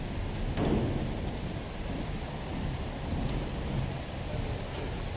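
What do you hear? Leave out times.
Steady rushing, rain-like noise of water in a large indoor diving tank hall, with faint voices under it.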